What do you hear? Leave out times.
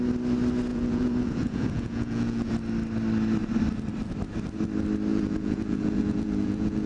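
Sport motorcycle engine running at road speed, with wind rushing over the microphone.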